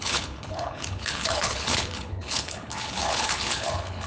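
Plastic courier mailer bag crinkling and rustling in irregular crackles as hands pull it open.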